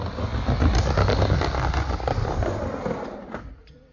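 Skateboard wheels rolling down a megaramp roll-in, a steady noisy rolling sound that fades out about three and a half seconds in.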